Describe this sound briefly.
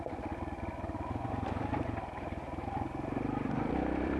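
Kawasaki KLX140G dirt bike's single-cylinder four-stroke engine running under way on a loose gravel trail.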